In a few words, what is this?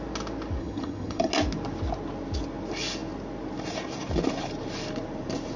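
sewing machine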